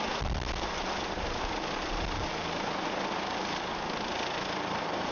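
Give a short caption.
Airbus H135 P3 helicopter with twin Pratt & Whitney PW206B3 turboshafts climbing away after take-off.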